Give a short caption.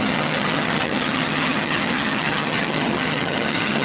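Empty flat freight wagons rolling past on the rails, their wheels clattering over the rail joints with a steady high ringing squeal.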